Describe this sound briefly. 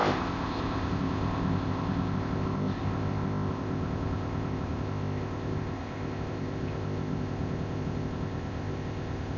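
Amtrak passenger train led by an ACS-64 electric locomotive passing through at speed.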